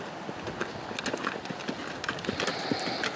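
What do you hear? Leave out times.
A Quarter Horse gelding's hooves beating on sand arena footing at a lope.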